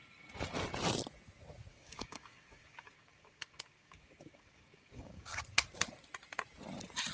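Scraping and light clicks as a dishwasher toe kick panel is fitted into place. Near the end a cordless DeWalt impact driver runs for about a second and a half with a thin high whine, driving in a screw.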